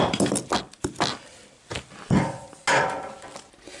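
Splitting maul (merlin) striking oak offcuts on a wooden chopping block: a sharp hit right at the start, then more knocks and the clatter of split pieces over the next three seconds.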